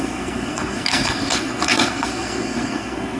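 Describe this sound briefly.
Hot Wheels blister cards, plastic bubbles on card backing, handled in the hand.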